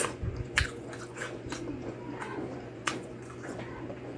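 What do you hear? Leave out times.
Close-miked chewing of crispy pata (deep-fried pork leg).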